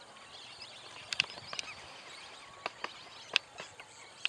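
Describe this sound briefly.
Many birds calling over a steady high hiss, broken by sharp clicks at irregular intervals, about two dozen of them; the clicks are the loudest sounds.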